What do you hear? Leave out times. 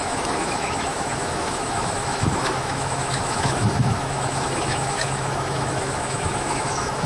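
Forest insect chorus.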